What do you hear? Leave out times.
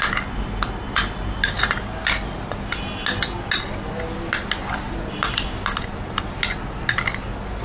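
Metal spoon scraping and clinking against a small glass bowl while thick mustard sauce is scooped out onto a glass plate: a string of irregular light clinks and taps.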